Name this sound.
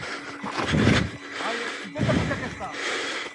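breathing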